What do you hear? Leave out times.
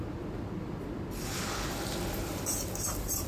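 Beaten egg frying in hot oil in a flat pan.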